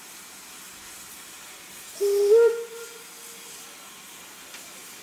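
Steam locomotive whistle: one short blast about two seconds in, stepping up slightly in pitch and then dying away, over a steady background hiss.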